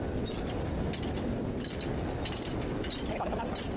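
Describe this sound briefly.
Steady low rumble of industrial plant machinery.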